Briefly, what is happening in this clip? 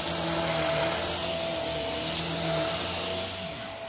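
Hart cordless stick vacuum running with a steady whine.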